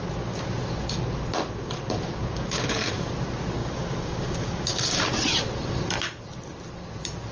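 Small metal shutter rings from a Synchro-Compur camera shutter being handled and set down: several sharp, light metallic clicks and clinks, with a short rattle about four and a half seconds in.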